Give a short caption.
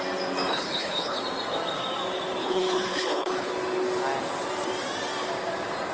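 Steady background hubbub of a busy indoor public space: indistinct voices and general room noise, with no one sound standing out.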